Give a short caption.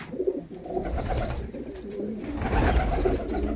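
Domestic pigeons cooing in the loft.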